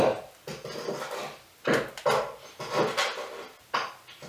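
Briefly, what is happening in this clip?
Nails being worked out of old wooden floorboards with hand tools: irregular metal clinks, scrapes and knocks against the wood.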